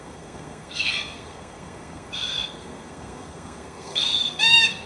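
A bird calling: short, high-pitched calls about one and two and a half seconds in, then a louder pair near the end, over a steady background hiss.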